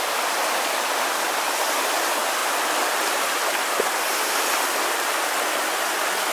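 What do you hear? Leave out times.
Shallow river water running over a gravel and pebble bed: a steady, even rushing.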